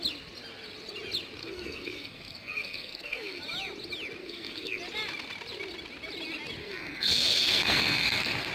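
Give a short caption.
A flock of feral pigeons cooing steadily.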